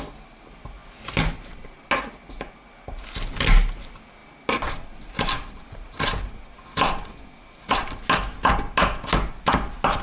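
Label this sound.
knife chopping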